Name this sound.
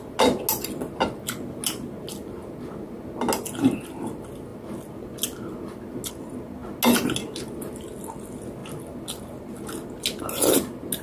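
spoon and plate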